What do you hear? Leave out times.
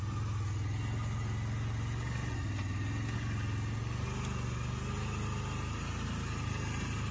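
Engine of a small off-road vehicle running steadily at low speed, with an even low drone.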